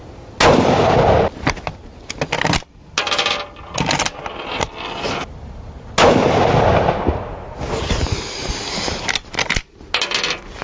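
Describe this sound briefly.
Musgrave .308 bolt-action rifle on a Mauser VZ24 action being loaded and fired for a group.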